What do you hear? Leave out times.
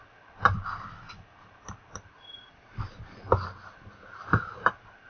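Computer mouse clicking now and then, single sharp clicks at irregular intervals.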